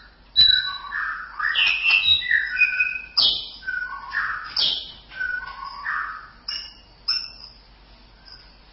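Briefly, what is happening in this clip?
White-rumped shama (murai batu) singing a long run of varied whistled phrases, broken by short pauses.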